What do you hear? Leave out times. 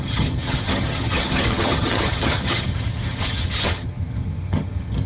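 Clothes rustling as they are handled and loaded into a top-loading washer.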